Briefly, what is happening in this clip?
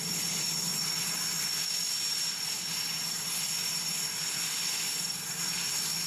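IAR 330 Puma military helicopter running on the ground, its turboshaft engines giving a steady high whine over the rotor noise.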